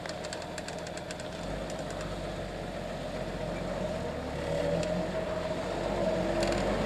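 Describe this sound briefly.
Engine of an old Toyota Land Cruiser ute running at low revs as it crawls over rough, rutted dirt.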